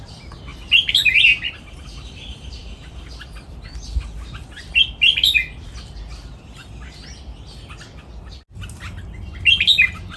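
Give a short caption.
Caged red-whiskered bulbuls singing.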